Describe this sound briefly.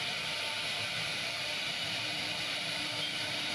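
CNC router spindle running at a steady whine while its bit carves a relief into solid wood.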